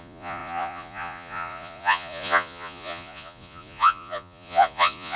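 Laika puppies yelping and whining: a series of short, high-pitched cries, coming thicker in the second half.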